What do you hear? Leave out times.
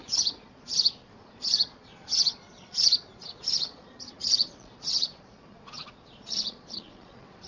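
Sparrows chirping.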